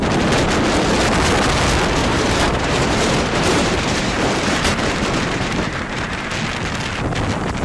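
Strong norte wind, gusting near 90 km/h, buffeting the camera microphone in a loud, steady rumble over the rush of rough sea. It eases slightly about five and a half seconds in.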